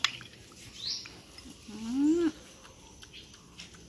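Baby monkey giving one short call about two seconds in, rising and then falling in pitch. A faint spoon click on the bowl comes just before it.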